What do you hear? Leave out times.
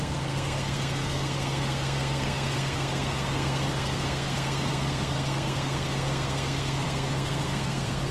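Robinson R44 helicopter in cruise flight, heard from inside the cabin: its piston engine and rotors make a steady, loud drone with an even low hum.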